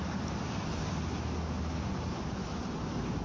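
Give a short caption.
Engine of a Chevrolet hi-rail pickup truck idling steadily close by, a low even hum under a steady rushing noise.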